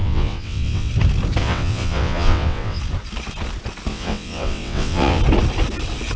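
Propain Spindrift enduro mountain bike descending a dirt forest trail at speed. Its tyres rumble over the dirt and roots, and the bike rattles and knocks often, under a low rumble of wind on the microphone.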